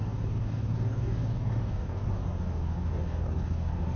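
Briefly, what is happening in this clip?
Straight-piped exhaust of a 1989 Jeep Cherokee, heard from inside the cab while driving.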